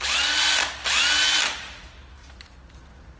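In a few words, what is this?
cordless drill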